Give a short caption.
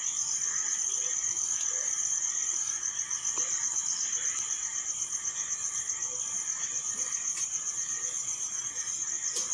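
Insects trilling steadily, a high-pitched, fast-pulsing chorus that does not break.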